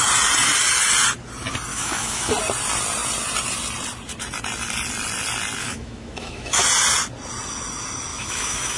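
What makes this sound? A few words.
snake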